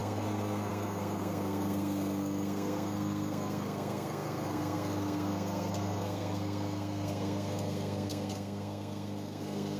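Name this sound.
lawn mower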